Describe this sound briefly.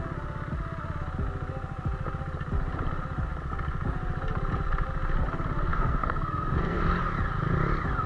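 KTM Duke motorcycle engine running at low revs as the bike rolls down a rough dirt track.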